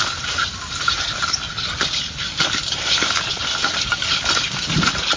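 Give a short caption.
Outdoor ambience: dense fine ticking and clicking over a steady high tone, with a low rumble that comes and goes.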